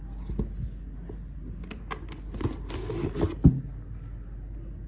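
A CD box set being handled: the box's card rustles and slides and plastic CD cases click, with a sharp clack about two-thirds of the way through.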